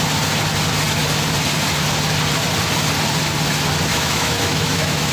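Ship's engine machinery running steadily: a constant low drone with a steady hum under an even hiss.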